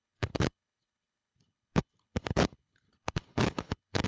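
Biting and chewing pieces of a baked clay plate: a run of sharp, dry crunches in short clusters, about five of them, with quiet gaps between.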